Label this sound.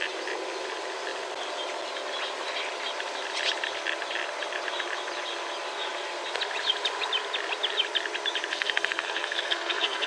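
bird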